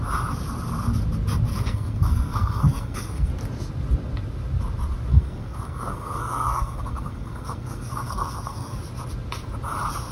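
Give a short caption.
Graphite pencil sketching on sketchbook paper: faint, irregular short scratching strokes with small ticks as the lead touches down.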